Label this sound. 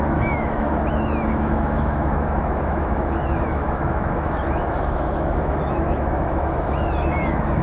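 jet engine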